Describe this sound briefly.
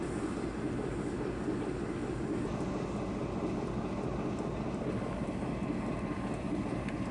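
Steam locomotive noise at close range: a steady, rough hiss and rumble.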